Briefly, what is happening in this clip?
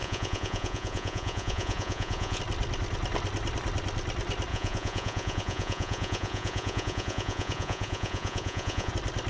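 Suzuki GN125H motorcycle's single-cylinder four-stroke engine running steadily, with an even stream of firing pulses.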